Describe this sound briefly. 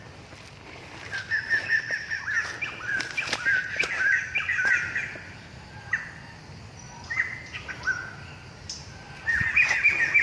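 Birds chirping in two bouts of quick, repeated high chirps.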